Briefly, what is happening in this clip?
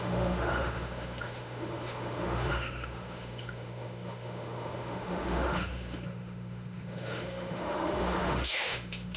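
Panasonic 16 kg top-load washing machine starting its spin cycle: a steady low motor hum with water sounds and a regular beat of short swishes.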